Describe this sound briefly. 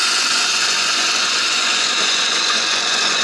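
Bowl gouge cutting the inside of a small she oak bowl spinning on a wood lathe: a steady, hissing shear of the cut.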